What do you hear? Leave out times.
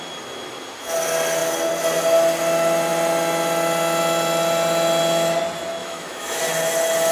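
CNC wood lathe shaping a spinning wooden blank into a leg.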